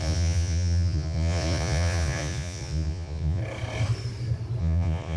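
Geared lift traction machine running: a steady low motor hum, with a high thin squeal that comes and goes every second or two.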